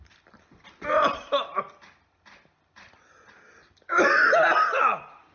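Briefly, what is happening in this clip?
A man coughing and clearing his throat as the heat of a freshly bitten serrano pepper catches in his throat.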